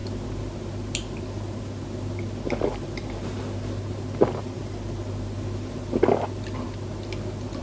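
A man drinking beer from a glass: a few soft gulps and mouth sounds, spaced a second or two apart, over a steady low hum.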